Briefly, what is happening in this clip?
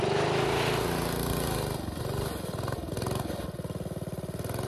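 Mini bike's Briggs & Stratton 11 hp big-block single-cylinder engine revving hard under load on a sandy hill climb, its pitch rising and falling with the throttle.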